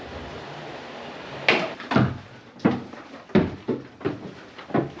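Footsteps on old wooden floorboards and stairs: a series of hollow knocks about one and a half a second, starting about one and a half seconds in.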